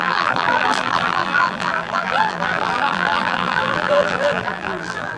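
Audience laughing, breaking out all at once and dying down over a few seconds.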